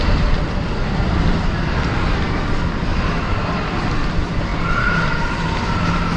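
Steady low rumbling noise, with a faint held tone appearing near the end.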